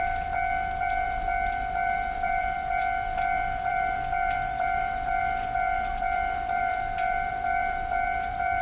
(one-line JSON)
{"title": "Nanchang St., Luodong Township - Rainy Day", "date": "2013-11-07 09:57:00", "description": "Standing in front of a railroad crossing, The traffic sounds, Train traveling through, Binaural recordings, Zoom H4n+ Soundman OKM II", "latitude": "24.67", "longitude": "121.77", "altitude": "8", "timezone": "Asia/Taipei"}